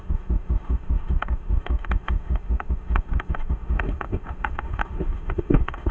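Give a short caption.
Mountain bike ridden fast over a rough forest dirt trail, heard from a camera fixed to the rider or bike.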